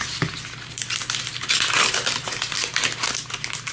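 Foil Pokémon booster pack wrapper crinkling and rustling as gloved hands handle it, a dense crackle that gets busier about a second in.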